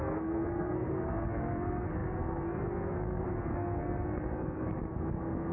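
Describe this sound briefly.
Nissan 240SX's turbocharged 3.7-litre VQ V6 revving.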